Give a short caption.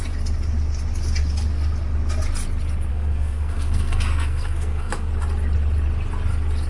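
Outboard motor idling with a steady low hum.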